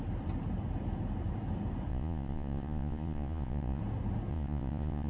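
Steady hum of a parked car's air conditioning turned up high, with the engine idling, heard inside the cabin.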